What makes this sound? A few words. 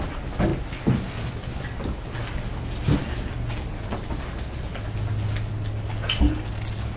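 room tone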